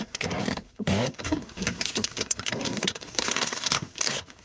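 Groceries being packed into a camper van's compact refrigerator: plastic packaging rustling and crinkling, with many quick knocks and scrapes as items are set on the shelves and against the cans in the door bins.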